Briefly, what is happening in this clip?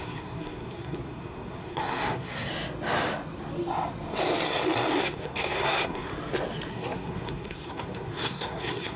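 Ramen noodles being slurped in a few short noisy pulls.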